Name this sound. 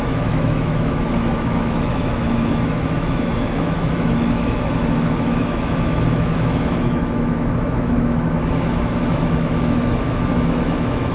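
diesel train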